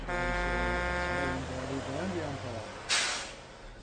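A vehicle horn gives two steady blasts. The first is cut off right at the start and the second lasts about a second and a half, over a low engine rumble. About three seconds in comes a short, loud hiss of air.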